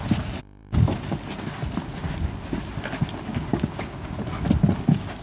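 Hoofbeats of a loose horse cantering on a sand arena, dull thuds in quick groups, with a brief break in the sound about half a second in.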